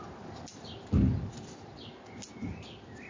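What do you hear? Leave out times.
Bonsai scissors snipping privet twigs: scattered sharp clicks at irregular intervals.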